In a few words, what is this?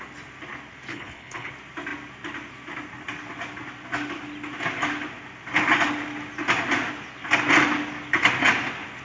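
cow licking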